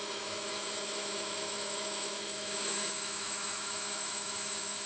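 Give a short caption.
Schaublin lathe running steadily with a high, even whine while a small brass nut is turned and drilled.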